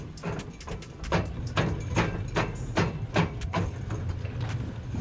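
Diesel engine idling under a run of sharp, evenly spaced knocks, about two or three a second.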